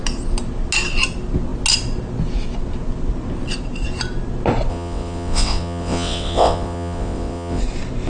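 Metal measuring spoon and utensil clinking and scraping as a measure of peanut butter is levelled off and scraped into a plastic food processor bowl: a scattering of light clicks and short scrapes.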